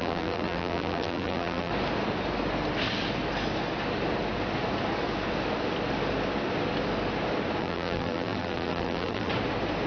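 Small screw oil press (expeller) running steadily while pressing soybeans, a continuous loud mechanical noise with a faint steady hum. A few light clicks, the most distinct about two and a half seconds in.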